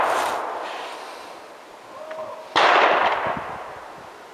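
Rifle gunshots: the echo of a loud shot fades away in the first second, then about three seconds in comes a single quieter, sharp gunshot that rings out and decays over about a second.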